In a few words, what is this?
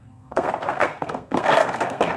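plastic wrap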